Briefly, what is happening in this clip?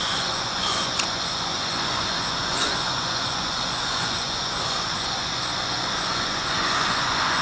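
Diesel locomotives of a CSX empty coal train approaching slowly.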